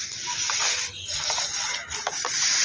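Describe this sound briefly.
Irregular scuffing and crunching noise from a handheld phone being carried while walking over pavement.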